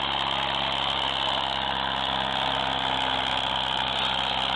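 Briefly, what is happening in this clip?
Farm tractor's diesel engine running hard under full load as it drags a tractor-pulling sled, a loud steady drone.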